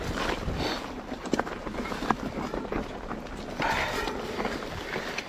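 Mountain bike riding over rough ground: steady wind and rolling noise, with many scattered knocks and rattles.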